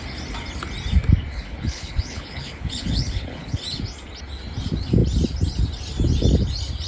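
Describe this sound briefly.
Birds chirping over and over in the background. Low rustles and thumps break in at times.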